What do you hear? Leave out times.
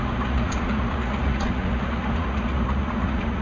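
A steady low hum over room noise.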